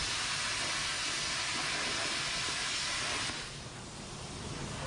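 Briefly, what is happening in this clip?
Oxy-fuel cutting torch scarfing a steel wear edge off a loader bucket.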